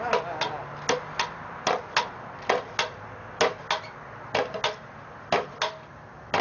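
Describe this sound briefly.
Pogo stick bouncing steadily on pavement.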